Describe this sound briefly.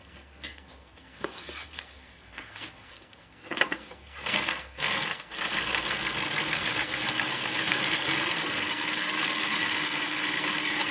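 AtlasUSA AT2153 industrial zigzag sewing machine stitching through webbing.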